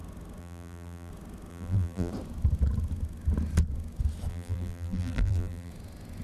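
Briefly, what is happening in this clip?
Microphone handling noise.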